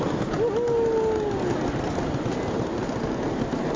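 Small open rail cart running along a narrow track: a steady rattling rumble of its wheels on the rails, with a brief high squeal that holds and sinks slightly from about half a second in, lasting about a second.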